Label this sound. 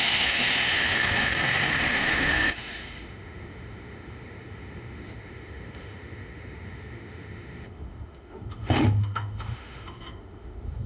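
drill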